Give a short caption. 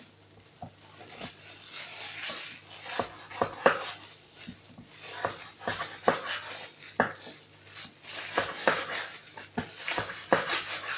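Knife cutting raw pumpkin into thin strips on a cutting board: irregular knocks of the blade through the flesh onto the board.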